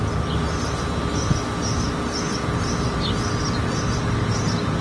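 Outdoor ambience: short high chirps repeating about two a second, some with a quick falling note, over a steady low hum.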